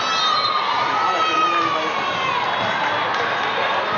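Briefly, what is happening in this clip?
Busy indoor volleyball tournament hall: many voices and shouts echoing in a large room, with sharp ball contacts and several short, high referee whistles from the courts.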